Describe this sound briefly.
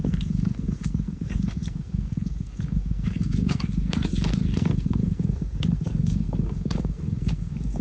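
Mother cat purring steadily and low, with scattered faint clicks as she licks her newborn kitten.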